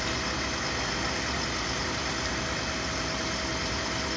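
Fire engine's engine idling steadily, with a low hum and a faint steady whine over it.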